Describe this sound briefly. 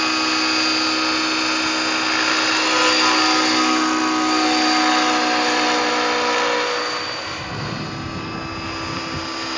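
Radio-controlled scale Bell LongRanger helicopter built on T-Rex 600 mechanics in flight: a steady high whine of motor and rotors with several held tones.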